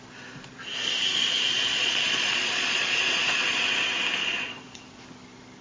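Mutation X rebuildable dripping atomiser with a 0.5-ohm coil at 35 watts, fired during a drag. It gives a steady hiss of air drawn through the partly closed airflow over the firing coil, lasting about four seconds and stopping abruptly.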